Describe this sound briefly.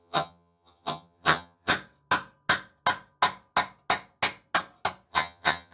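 Steel hammer striking the steel jacking point panel on a car's underbody, each blow with a short metallic ring. A few scattered and lighter taps come first.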